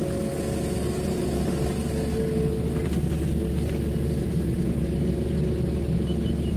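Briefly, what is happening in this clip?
Mini excavator's diesel engine running steadily under hydraulic load as it digs and loads dirt into a dump truck, with a few faint knocks now and then.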